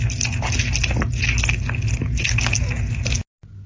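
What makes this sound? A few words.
cat chewing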